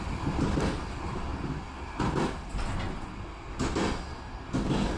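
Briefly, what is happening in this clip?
Passenger train running on jointed track.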